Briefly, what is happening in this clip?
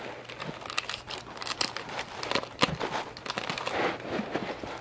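Foil wrapper of a Pokémon card booster pack being torn open and crumpled in the hands: irregular crinkling and crackling rustles.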